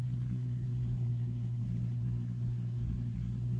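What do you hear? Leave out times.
2005 Nissan 350Z's 3.5-litre VQ35DE V6 idling steadily just after a cold start, heard at the tailpipe through its A'PEXi aftermarket exhaust, with an even pitch that does not change.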